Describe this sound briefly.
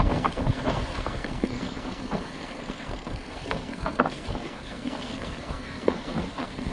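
Mountain bike rolling fast down a rocky dirt trail.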